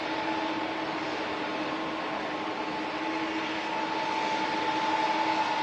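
Airbus A350-900's Rolls-Royce Trent XWB turbofans at take-off thrust during the initial climb: a steady rushing jet noise with a low hum and a higher whine, growing a little louder about four seconds in.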